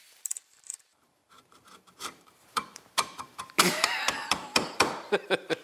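Black sheet-metal cover of a Behringer PSU-T tube-microphone power supply being fitted back onto its chassis: scraping, with a quick run of metal clicks and knocks from about two and a half seconds in, busiest just past the middle.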